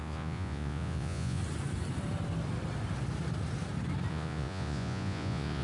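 Street traffic ambience: a steady low rumble of passing vehicles.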